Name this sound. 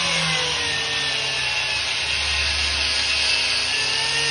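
angle grinder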